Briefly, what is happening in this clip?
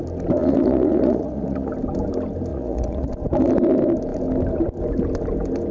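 Muffled underwater sound picked up by a snorkeler's camera.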